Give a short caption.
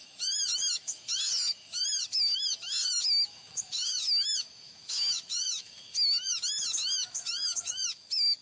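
Bird-lure recording of agitated brown-throated sunbird (kolibri kelapa) calls mixed with sogon calls.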